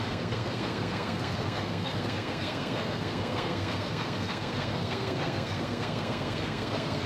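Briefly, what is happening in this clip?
Tea-sorting machinery running in a factory: conveyor belts and sifting and sorting drums make a steady, dense mechanical noise that does not let up.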